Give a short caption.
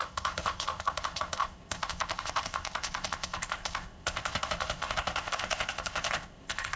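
Typing on a Fantech Maxfit87 MK856 TKL mechanical keyboard fitted with blue switches: a few faint clicks.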